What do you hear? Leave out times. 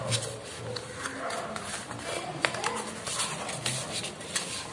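Sheet of origami paper being folded and creased by hand: faint rustling and crinkling with scattered sharp crackles.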